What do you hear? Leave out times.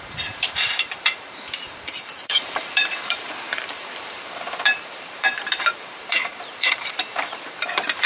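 Spoons and forks clinking and tapping on plates and bowls during a meal, in light irregular clinks.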